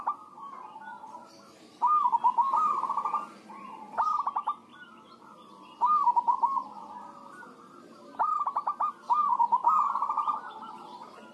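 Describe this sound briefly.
Several zebra doves (perkutut) cooing back and forth.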